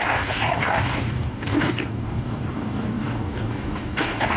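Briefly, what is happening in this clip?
Shallow muddy water splashing and sloshing in several irregular bursts, separated by quieter stretches, as a person wades and works a bamboo plunge-basket fish trap down into the water.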